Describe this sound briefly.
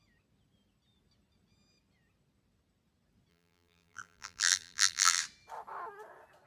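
Chinese francolin (đa đa) calls, male and female, as used for a trapping lure.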